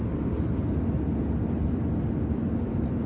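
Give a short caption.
Jet airliner cabin noise in flight: a steady, loud rush of air and engine noise with a low hum underneath, and a few faint clicks.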